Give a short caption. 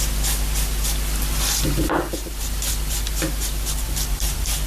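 Small stiff-bristle brush rubbing and dabbing white acrylic paint onto the painted piece in short, repeated scratchy strokes, over a steady low hum.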